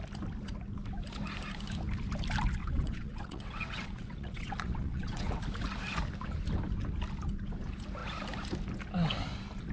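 Water lapping and sloshing against a kayak hull in repeated washes every second or so, over a steady low wind rumble on the microphone.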